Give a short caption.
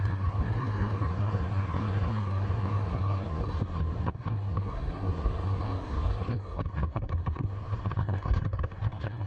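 Helicopter rotor and engine noise running loud and steady, with wind rushing over the microphone.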